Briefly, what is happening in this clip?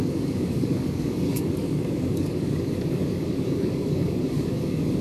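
Jet airliner cabin noise in flight: the steady low rumble of the engines and the airflow past the fuselage, heard from inside the passenger cabin.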